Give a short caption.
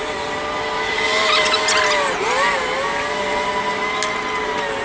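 An engine running steadily, its pitch wavering and dipping briefly.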